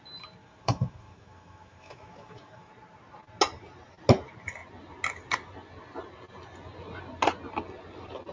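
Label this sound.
camera lens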